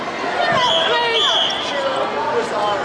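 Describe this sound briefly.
Reverberant hubbub of a large sports hall during a children's karate sparring bout: many voices talking and calling out, with dull thuds of feet and contact on the hardwood floor.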